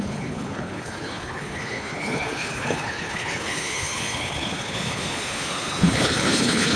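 Turbine engine of a BK-117 helicopter starting up: a whine of several tones rises steadily in pitch as the engine spools up. About six seconds in there is a sharp knock, and from then on a louder rushing sound joins the whine.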